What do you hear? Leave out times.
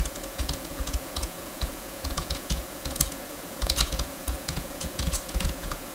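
Computer keyboard typing: quiet, irregular runs of key clicks with short pauses between them.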